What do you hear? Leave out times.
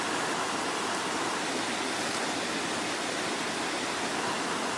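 Steady, loud rushing hiss with no breaks or changes.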